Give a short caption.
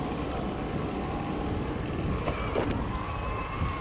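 Wind rumbling on the action camera's microphone while riding a Trek Powerfly 4 e-bike, with a steady whine from its Bosch mid-drive motor.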